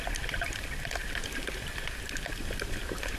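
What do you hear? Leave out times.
Underwater sound picked up by a GoPro inside its waterproof housing: a muffled, steady water rush with many small scattered clicks and crackles.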